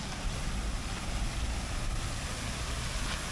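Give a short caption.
Wind buffeting the microphone: a steady low rumble over a general outdoor street hiss.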